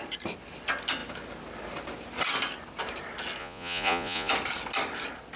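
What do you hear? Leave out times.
Ratchet wrench clicking in short repeated strokes as it backs out a bolt.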